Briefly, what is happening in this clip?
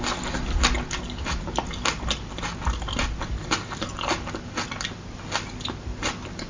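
Close-miked chewing of crunchy raw salad (iceberg lettuce and red cabbage), a steady run of irregular wet crunches and crackles.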